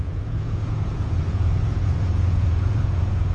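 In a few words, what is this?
car engine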